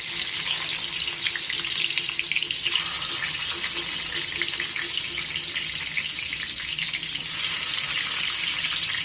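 Ginger and garlic sizzling in hot oil in an aluminium karahi. The dense crackle starts suddenly just after the start, as they go into the oil, and then runs on steadily.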